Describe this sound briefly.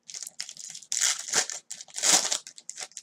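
Foil wrapper of a trading-card pack crinkling and tearing as gloved hands rip it open.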